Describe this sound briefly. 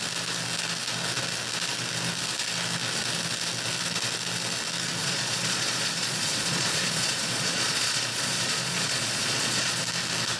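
MIG/MAG (GMAW) welding arc burning steadily, an even hiss across the whole range, as the torch weaves a spiral oscillation along the bead.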